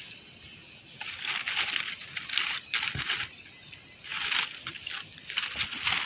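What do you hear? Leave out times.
Insects chirring in a steady high whine, with leaves and brush rustling in patches as someone pushes through undergrowth.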